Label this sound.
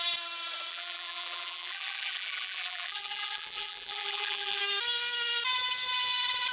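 orbital sander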